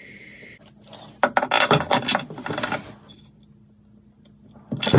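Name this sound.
ratchet spanner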